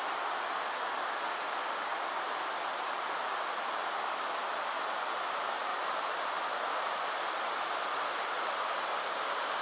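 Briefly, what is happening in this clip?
Shallow mountain river rushing steadily over a stony bed.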